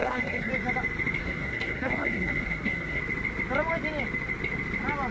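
Heavy diesel truck engine idling with a steady low rumble, under a steady high-pitched whine, while voices talk in short phrases in the background.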